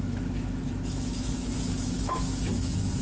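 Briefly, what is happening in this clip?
Crab legs snapped and pulled apart by hand, with scattered sharp shell cracks and soft wet picking and sucking sounds close to the microphone.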